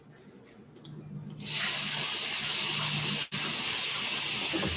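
Steady hiss of a remote participant's open microphone fading in about one and a half seconds in, with a faint high steady whine in it and a momentary dropout near the middle.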